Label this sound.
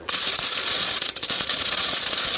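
welder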